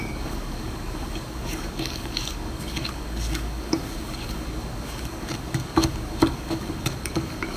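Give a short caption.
A plastic measuring spoon tapping and scraping against a small glass bowl as dry spices are measured in and stirred: a run of light clicks and scrapes.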